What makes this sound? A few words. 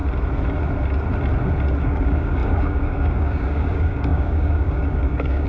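wind noise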